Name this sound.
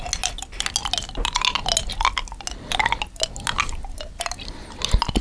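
crinkling material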